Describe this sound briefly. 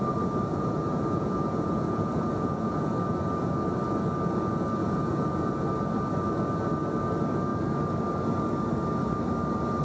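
Cabin noise inside a Bombardier CRJ900 regional jet in flight: a steady rush of airflow and its rear-mounted General Electric CF34 turbofan engines.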